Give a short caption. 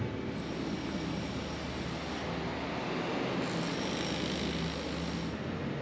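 Rail vehicle running past.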